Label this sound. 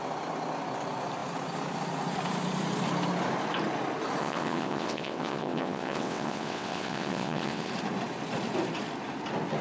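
dump truck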